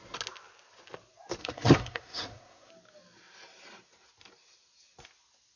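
The perforated back panel of a 1955 Telefunken Operette 6 tube radio being worked free by hand, with a run of small knocks, rattles and scrapes and one sharp knock about one and a half seconds in. A few faint clicks follow as the panel comes away.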